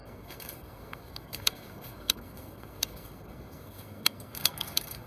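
Camera shutters clicking, about eight sharp single clicks, some in quick succession, starting about one and a half seconds in, over a low steady background rumble.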